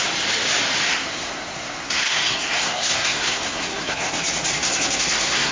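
Paintbrush bristles swishing and scrubbing across canvas: a few separate strokes, the loudest a little over one and a half seconds in, then a quick run of short scrubbing strokes near the end.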